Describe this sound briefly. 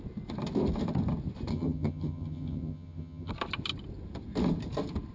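Scattered knocks, thumps and rattles of gear on a pontoon boat's deck as a fish is landed and handled, over a steady low rumble.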